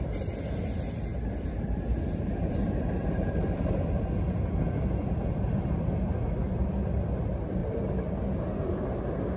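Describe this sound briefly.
Norfolk Southern freight train passing on the rails.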